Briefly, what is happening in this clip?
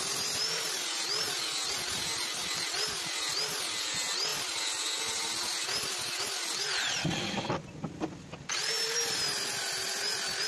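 Electric angle grinder with a flap disc grinding a steel knife blank cut from an old leaf spring, a loud steady grinding with a whine that wavers up and down as the pressure on the disc changes.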